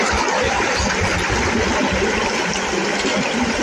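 Shallow creek water trickling steadily over stones and gravel, with a short louder rustle near the end.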